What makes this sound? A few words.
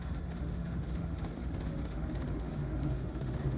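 diesel locomotive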